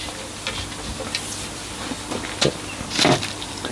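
Wooden bows being handled in a rack: a few faint clicks, then one sharper knock about three seconds in.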